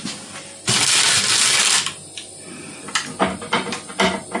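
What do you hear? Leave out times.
A metal spatula scraping under cookies on parchment paper in an air fryer basket and setting them down on a wire cooling rack: about six separate bouts of scraping, rustling and light metallic clicks with short pauses between them.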